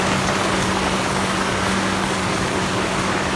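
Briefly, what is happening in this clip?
Heavy rain falling steadily, a dense even hiss of rain on the boat and the water.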